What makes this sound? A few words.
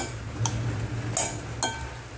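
bowl stirring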